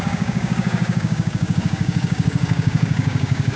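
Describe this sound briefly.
Boeing CH-47 Chinook tandem-rotor helicopter passing low overhead.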